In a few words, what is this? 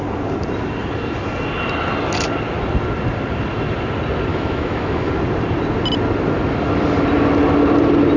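train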